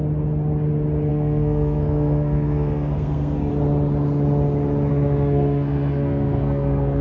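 Steady, low droning hum of a running engine or motor, its pitch shifting slightly about three seconds in and again near the end.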